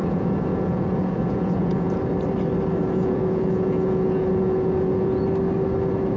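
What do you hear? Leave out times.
Cabin noise of an Airbus A321 in cruise, heard from a window seat over the wing: a steady drone of the jet engines and rushing air, with a steady hum tone running through it.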